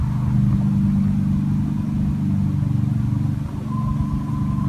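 A steady low engine drone in the background, like a motor running at constant speed, with a faint thin higher tone joining about four seconds in.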